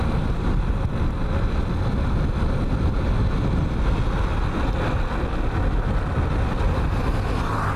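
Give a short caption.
Riding noise on a Yamaha Factor 150 motorcycle: steady wind rush over the microphone with the bike's engine running underneath as it rides down a slope.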